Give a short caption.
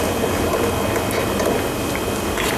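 A spoon stirring a stiff flour batter in a ceramic mug: faint, irregular ticks and scrapes as the spoon knocks and drags against the mug.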